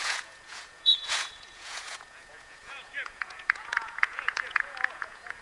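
Outdoor football-pitch ambience: distant players shouting to each other in a quick run of short calls in the second half, after three brief bursts of noise in the first half.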